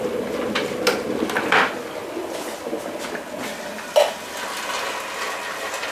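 Two sharp knocks of kitchen items being handled, the second with a short ring, then water poured from an electric kettle into a steel pasta pot as a faint, steady splashing.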